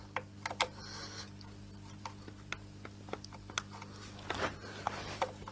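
Scattered light clicks and short scrapes of a screwdriver bit working at a stubborn screw in a Kirby G4 vacuum cleaner's metal housing; the screw head is starting to round out and will not turn.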